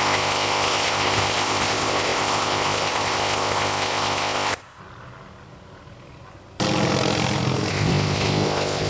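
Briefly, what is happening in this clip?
Light helicopter flying low and slow, its rotor and turbine engine running steadily and loudly.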